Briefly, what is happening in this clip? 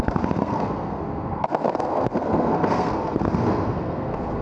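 Aerial fireworks bursting in quick succession.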